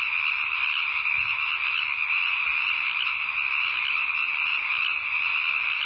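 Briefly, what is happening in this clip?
Dense, steady chorus of many frogs calling at once, a night-time ambience.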